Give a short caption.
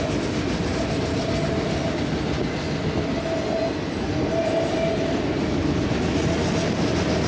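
Autorack freight cars of a BNSF train rolling past, a steady rumble and clatter of wheels on the rails. A high tone comes and goes through it.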